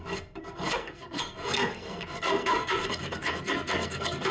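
Utility knife razor blade scraped back and forth against a steel flat pry bar to dull its cutting edge, so it won't gouge the wood or cut the hand. The scrapes come in a quick rasping run, about five strokes a second, and get louder about halfway through.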